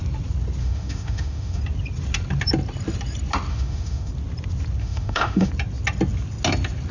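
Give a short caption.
Irregular small metallic clicks and clinks of a hand tool working a glow plug loose from the cylinder head of a Toyota 1KZ-TE 3.0 L diesel, over a steady low hum.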